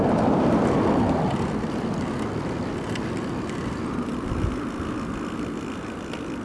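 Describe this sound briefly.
Steady wind rush on the microphone of a handlebar-mounted camera while cycling. A car passes on the adjacent road.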